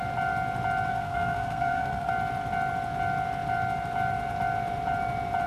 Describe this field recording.
On the railroad crossing, The train runs through, Traffic sound, Zoom H2n MS+XY